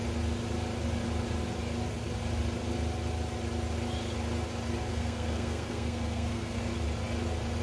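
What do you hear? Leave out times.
A steady mechanical drone, like a motor or engine running, with an even low hum.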